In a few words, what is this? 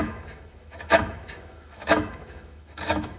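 chisel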